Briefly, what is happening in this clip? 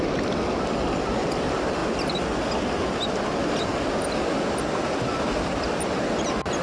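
Rushing river water running fast over a shallow, rocky riffle: a steady, even rush.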